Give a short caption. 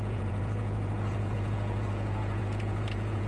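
A steady low mechanical hum that stays the same in pitch and level throughout.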